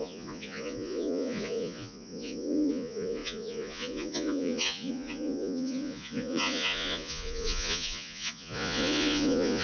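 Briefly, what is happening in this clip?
Pigeons cooing over and over in a low, repeated call.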